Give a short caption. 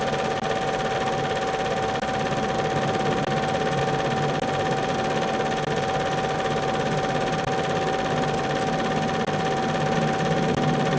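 Cine film projector running: a steady mechanical whir with one constant tone over it.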